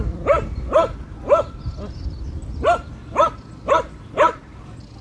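A dog barking repeatedly, about two short barks a second, with a brief pause around one and a half seconds in, then barking on.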